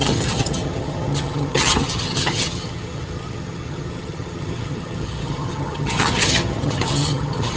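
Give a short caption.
Sheets of stiff coffee-dyed paper being handled and turned over, giving short scattered rustles and crinkles, over a steady low hum.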